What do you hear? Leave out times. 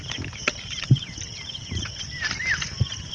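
Insects chirping steadily in a fast pulsing trill, over close rustles and soft knocks of a nylon mesh fishing net being handled and untied.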